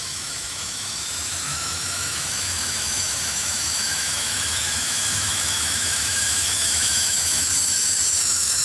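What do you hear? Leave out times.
Pair of HO scale Chessie System GP40 model locomotives running along the track, a high wavering motor-and-gear whine over a hiss of wheels on rail.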